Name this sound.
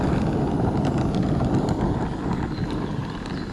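torch flame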